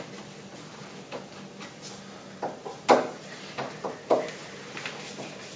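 Scattered light clicks and knocks of a screwdriver working the screw of a small fridge's door hinge, with a few sharper knocks in the middle stretch.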